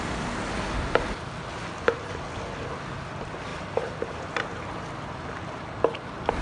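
Wooden spatula stirring penne and chicken through thick white sauce in a pan: a wet squishing over a steady hiss, with about six sharp clicks of the spatula against the pan.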